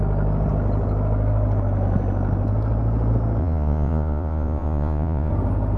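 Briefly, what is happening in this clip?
Off-road vehicle's engine running steadily as it drives, a low drone under rumbling road noise, with a faint high whine drifting up and down in pitch.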